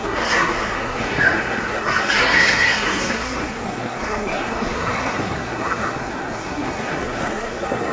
Soundscapes > Other
250803 104406 PH Reverberant church at Saint Padre Pio sanctuary
Reverberant atmosphere in a circular church at Saint Padre Pio Sanctuary (binaural, please use headset for 3D effects). So, one can hear lots of pilgrims and visitors (adults and kids) inside and outside this very reverberant church, as well as birds and cicadas in the trees around. At about #3:07, distant loudspeakers begin to broadcast some prayers, as a Holy Mass is starting in an other place of the sanctuary. Recorded in August 2025 with a Zoom H5studio and Ohrwurm 3D binaural microphones. Fade in/out and high pass filter at 60Hz -6dB/oct applied in Audacity. (If you want to use this sound as a mono audio file, you may have to delete one channel to avoid phase issues).
adults, ambience, atmosphere, binaural, birds, children, church, cicadas, circular, crowd, echo, field-recording, holy, hubbub, kids, men, open, people, Philippines, pilgrims, prayer, reverberant, round, Saint-Padre-Pio, sanctuary, Santo-tomas, soundscape, voices, walla, women